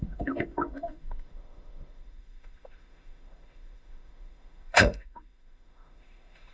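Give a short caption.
Underwater in a swimming pool.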